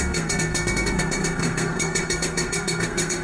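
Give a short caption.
TVS XL Super Heavy Duty moped's freshly rebuilt single-cylinder two-stroke engine idling with a steady, even beat. Its idle speed is being raised at the carburettor's RPM screw, the first step of carburettor tuning.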